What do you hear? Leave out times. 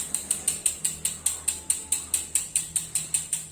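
Road bike's rear freehub ratchet clicking as it freewheels.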